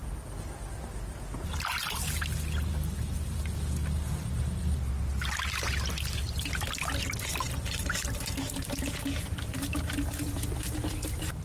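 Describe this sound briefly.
Muddy water trickling and pouring out of a blue PVC pipe set into a mud bank.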